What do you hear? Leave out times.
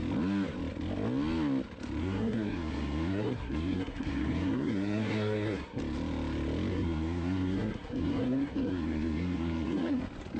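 Off-road motorcycle engine running at changing revs, its pitch rising and falling again and again as the throttle is opened and closed.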